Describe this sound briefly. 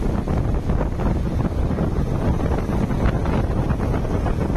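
Steady low engine and road rumble of a Super Luxury bus on the move, heard from inside, with wind buffeting the microphone.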